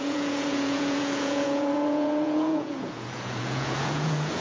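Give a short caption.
Ferrari FF's V12 accelerating hard away, its exhaust note climbing and dropping back again and again with the gear changes.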